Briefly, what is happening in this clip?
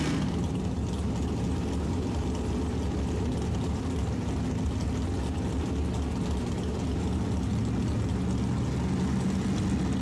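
Drag-race car engines at a drag strip.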